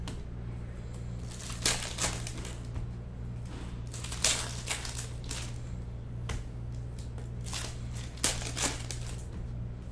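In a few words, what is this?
card pack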